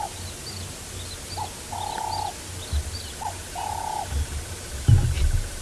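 A dove cooing: a short note followed by a longer held note, repeated about every two seconds. Faint high bird chirps sound behind it, and a brief low rumble comes near the end.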